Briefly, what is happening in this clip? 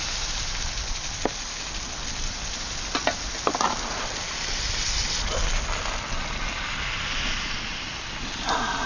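Whole beef leg frying in a wide pan of thick pepper gravy, with a metal ladle stirring and scraping the pan.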